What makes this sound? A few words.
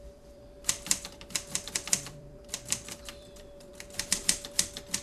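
typewriter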